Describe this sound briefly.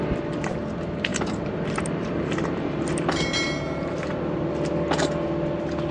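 A steady low mechanical hum with a few faint steady tones in it, dotted with scattered sharp clicks and light knocks.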